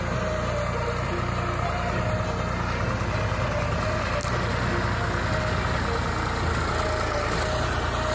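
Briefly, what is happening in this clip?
Farm tractor's diesel engine running steadily while it drags a levelling implement over a rough dirt road.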